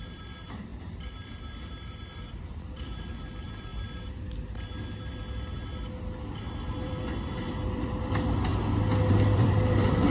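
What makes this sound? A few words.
level crossing bell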